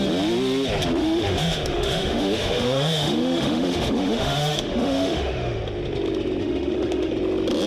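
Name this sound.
dirt bike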